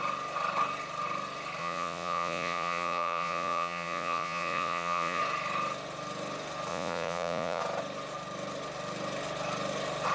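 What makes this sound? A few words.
scroll saw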